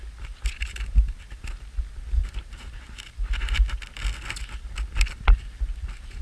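Boots crunching through snow at a walking pace, about one step a second, with a sharp click a little before five and a half seconds in. Wind rumbles on the microphone underneath.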